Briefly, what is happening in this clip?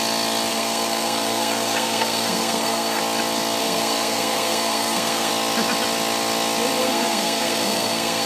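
Central Pneumatic portable air compressor running steadily, its motor and pump giving a constant hum with many fixed tones.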